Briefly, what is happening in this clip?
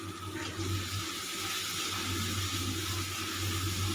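Sliced onion sizzling steadily as it fries in hot oil in a steel kadai, stirred now and then with a spatula.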